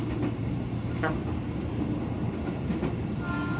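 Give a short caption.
A KRL Commuterline electric train running along the track, heard from inside the carriage: a steady rumble and hum, with a few sharp clicks from the rails.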